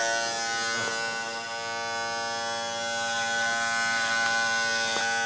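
Electric hair clippers buzzing steadily, one constant pitched hum that starts abruptly at the very beginning.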